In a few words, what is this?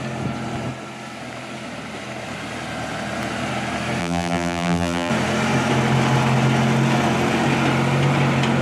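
pickup truck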